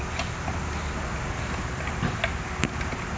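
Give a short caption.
A few faint clicks and taps of hard plastic as a PVC cross fitting is handled and seated into a plastic planter base, over a steady low background rumble.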